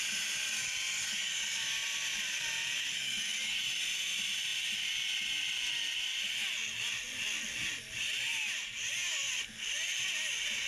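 Chainsaws cutting into blocks of ice, their engines rising and falling in pitch as they work. Several brief drops in the noise come in the second half, as the saws ease off between cuts.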